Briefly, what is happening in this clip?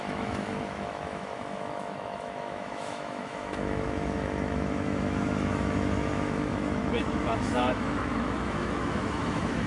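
Heavy diesel trucks, among them a Scania tractor pulling a refrigerated box trailer, passing on a highway.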